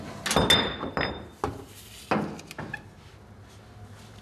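Heavy steel leaf spring from a 1990 Ford Bronco's rear suspension clanking against surrounding metal as it is wrestled out of its mounts: a cluster of sharp metal knocks about half a second in, the loudest with a brief ring, then several more separate knocks over the next two seconds and a few faint clicks.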